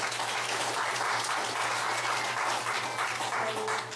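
A church congregation applauding, faint and steady, with many overlapping hand claps.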